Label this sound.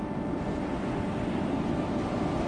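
sea wind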